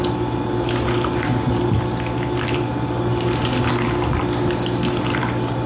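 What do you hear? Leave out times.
A spatula folding boiled potato cubes into a mayonnaise dressing in a stainless steel bowl: irregular soft scrapes and clicks of the spatula in the food and against the metal. A steady low hum runs underneath.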